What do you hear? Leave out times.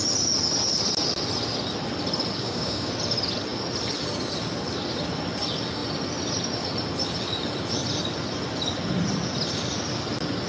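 Steady open-air background noise with small birds chirping faintly and repeatedly, high-pitched, in the silent pause of a congregational prayer.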